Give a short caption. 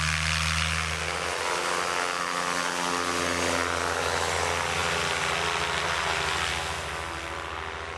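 Microlight trike's propeller engine running close by, its pitch wavering up and down as it moves off across the snow.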